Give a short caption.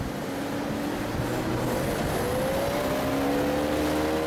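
Off-road 4x4 vehicle's engine revving.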